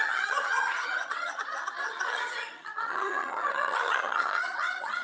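A group of people laughing hard together, many voices overlapping, breaking out right after a joke's punchline.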